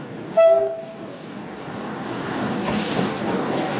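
Diesel locomotive horn giving one short blast about half a second in. Then the rumble and clatter of the train rolling past the platform grows louder.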